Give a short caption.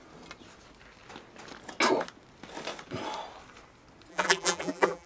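A metal square and marker clinking and tapping against the edge of a granite sink while a cut line is marked out.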